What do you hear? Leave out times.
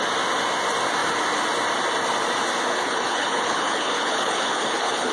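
The small blower fan of a Gemmy airblown inflatable pirate ship running steadily, with the nylon fabric rustling and crinkling as it fills with air.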